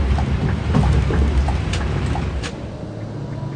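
Low, steady road and drivetrain rumble inside the cabin of a Scania K360iB coach travelling at speed, with light ticks repeating every fraction of a second. About two and a half seconds in, the rumble falls away to a quieter, lower hum.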